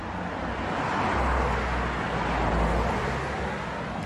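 A road vehicle passing by, its engine rumble and tyre noise building, loudest in the middle, then fading away.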